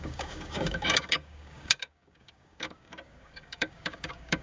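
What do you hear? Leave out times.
Hands working a thin wire pin and metal fittings under a van's dashboard: scattered clicks, small metal clinks and rubbing, with a few abrupt breaks.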